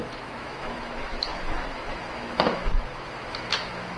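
Metal socket clicking and knocking against a cordless impact wrench's anvil as it is fitted by hand, a handful of separate sharp clicks with the loudest about two and a half seconds in; the wrench's motor does not run.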